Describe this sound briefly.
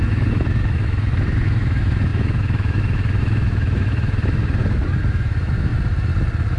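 Suzuki Intruder VS800's V-twin engine running steadily while the motorcycle cruises at an even pace.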